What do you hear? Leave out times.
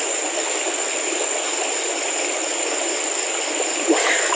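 Shallow river water rushing steadily over rocks.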